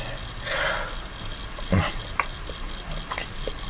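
A person biting into and chewing a piece of soft, creamy gorgonzola blue cheese, with small scattered mouth clicks and a short breath about a second in.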